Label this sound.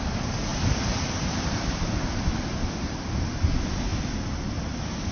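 ocean surf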